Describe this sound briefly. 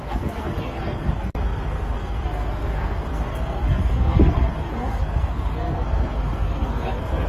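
Indistinct chatter of a group of people over a steady low rumble.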